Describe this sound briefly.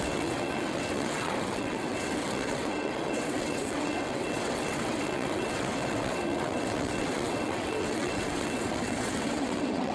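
Freight train of enclosed autorack cars rolling past close by: a steady, loud rumble and rattle of steel wheels on the rails, with a faint thin high tone held throughout.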